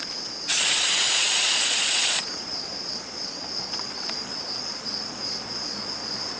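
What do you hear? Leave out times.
An aerosol spray-paint can rattling in irregular clicks as it is shaken.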